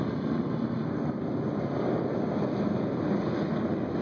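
Distant rumble of an Atlas V rocket with no solid boosters, its RD-180 first-stage engine climbing after liftoff: a steady, dense low roar.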